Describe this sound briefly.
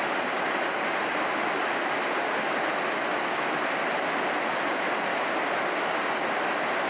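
Rocky mountain creek rushing steadily over boulders and small cascades: an even, unbroken rush of white water.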